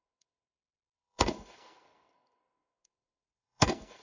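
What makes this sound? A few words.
pistol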